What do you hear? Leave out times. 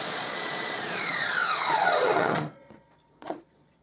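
Homemade table saw running at full speed with a steady high whine.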